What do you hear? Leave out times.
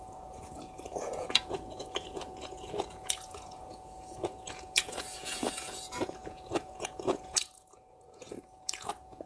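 Close-up eating sounds of Neoguri instant ramen: wet chewing with many sharp mouth clicks, broken by several louder slurps of the thick noodles and broth. A faint steady hum runs underneath.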